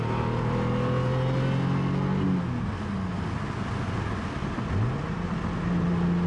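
Naturally aspirated 1JZ straight-six of a Toyota Chaser pulling under acceleration: the revs climb, fall away about two and a half seconds in, then sweep up again and hold steady.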